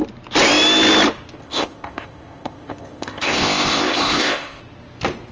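Cordless power driver running in two short bursts, the second about a second long and winding down at the end, as it loosens the motor mount screws of a backpack blower engine. A few light knocks come between the bursts.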